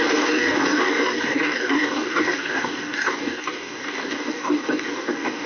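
Countertop blender running, pureeing canned clam chowder into a liquid. The motor noise slowly gets quieter, with a few sharp clicks and knocks in the second half.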